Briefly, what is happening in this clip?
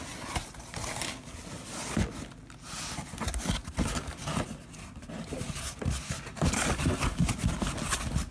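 A taped cardboard shipping box being opened by hand: packing tape torn away and cardboard flaps scraping and rustling.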